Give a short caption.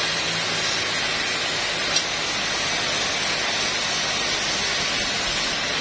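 Sawmill band saw running while a teak log on the carriage is fed through it: a steady, even mechanical rush with a constant low hum.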